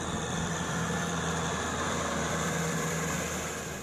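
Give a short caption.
Kubota M6040SU tractor's four-cylinder diesel engine running steadily under load while it pulls a rotary tiller through a wet paddy field.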